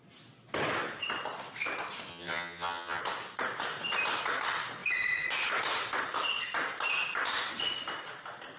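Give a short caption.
Table tennis rallies: the plastic ball clicking in quick strings off the paddles and the table. There are four rallies.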